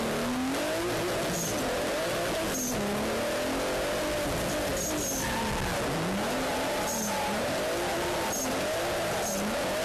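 Twin-turbo 3.8-litre V6 drift car engine revving up and down again and again under throttle during a drift, over steady tyre noise, heard from beside the front wheel. Short sharp bursts come every second or two.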